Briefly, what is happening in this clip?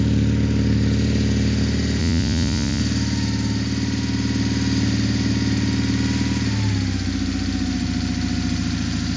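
BMW R1100GS's 1085 cc air/oil-cooled boxer twin idling steadily on its stand.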